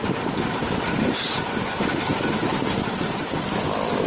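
Steady rumble of a running vehicle, with a short hiss about one and a half seconds in.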